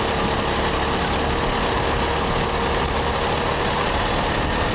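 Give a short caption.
Go-kart engine running hard, heard from onboard with heavy wind noise on the microphone.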